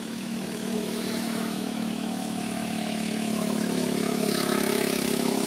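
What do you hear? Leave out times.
A motor vehicle's engine passing by.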